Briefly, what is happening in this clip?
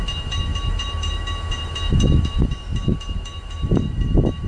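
Grade-crossing warning bell ringing steadily, with irregular low rumbles underneath.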